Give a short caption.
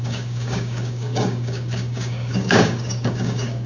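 Brush scrubbing dust off the parts inside a CRT monitor: bristles rubbing, and small scratchy ticks and clicks as it touches the metal chassis and circuit board.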